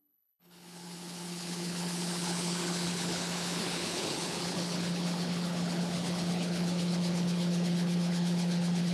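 Bean destoner running with black beans on its vibrating deck: a steady machine hum under a continuous dense hiss of beans and stones rattling and sliding over the screen. It comes in about half a second in and holds steady.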